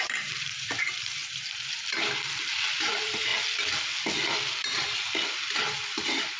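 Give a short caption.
Minced garlic and shallots sizzling in hot oil in a wok.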